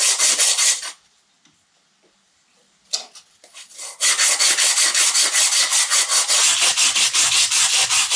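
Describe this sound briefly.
Hand sanding a small wooden block with coarse sandpaper: quick back-and-forth scratching strokes in several runs broken by short pauses, as the block is rough-shaped.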